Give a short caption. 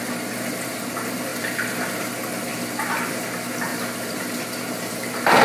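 Reef aquarium sump pumps humming steadily with water moving in the sump.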